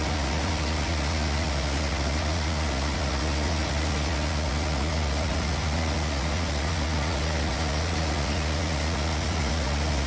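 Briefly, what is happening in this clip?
Large log band sawmill running steadily, a constant loud low hum with mechanical noise over it.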